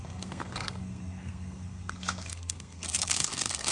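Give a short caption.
Food being added to a steaming clay hot pot on a portable gas burner.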